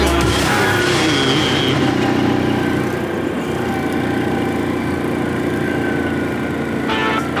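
ATV engine running at a steady trail pace, louder with a low rumble for the first second or so, then a steady drone.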